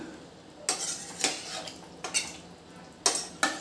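Metal ladle stirring watery potato curry in a steel pressure cooker, clinking and scraping against the pot about five times at uneven intervals.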